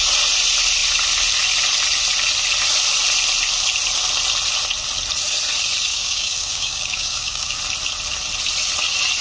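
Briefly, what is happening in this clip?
Pieces of rohu fish frying in hot oil in a kadai. A loud, steady sizzle starts suddenly.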